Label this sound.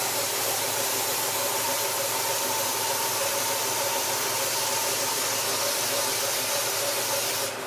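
water hose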